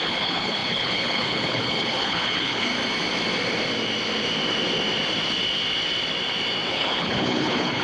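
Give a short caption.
Vickers Viscount's Rolls-Royce Dart turboprop engines whining steadily as the airliner taxis.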